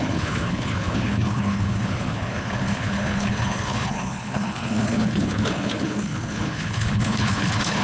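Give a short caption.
HO scale PCC streetcar model running on its track: a steady low motor hum.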